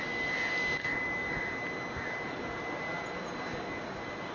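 A steady high-pitched whine on one pitch, over a low background rumble and hiss.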